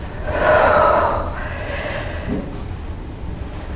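A woman exhaling audibly with effort on a dumbbell lift, one breath about half a second in lasting about a second, then a fainter breath.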